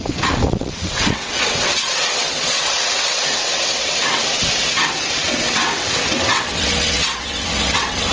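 Steam hissing steadily from a standing Bulleid Battle of Britain class steam locomotive, after a few irregular knocks at the start. About six and a half seconds in, a low steady drone joins the hiss.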